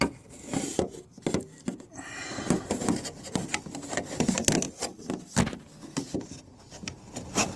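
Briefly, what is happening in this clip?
Irregular rubbing, scraping and knocking close to the microphone, with a steady low rumble underneath: handling noise from the recording phone being moved against cloth or nearby surfaces.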